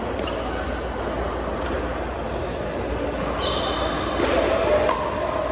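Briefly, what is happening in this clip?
Sharp, irregular pops of pickleball paddles and the hard plastic ball bouncing, with short squeaks of court shoes on a hardwood gym floor, over a steady murmur of voices echoing in a large hall.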